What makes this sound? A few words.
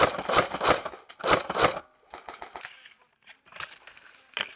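airsoft gun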